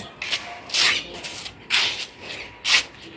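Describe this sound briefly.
A small white Spitz-type dog breathing hard with its tongue out.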